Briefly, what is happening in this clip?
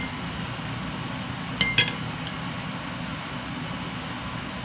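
Metal spoon clinking against a ceramic soup bowl: about seven short ringing clinks, some in quick pairs.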